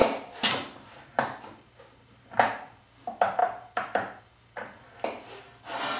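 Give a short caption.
Wooden boards sliding and scraping on a table saw's metal top and against the rip fence while the saw is switched off, with scattered knocks and clatters of wood on metal.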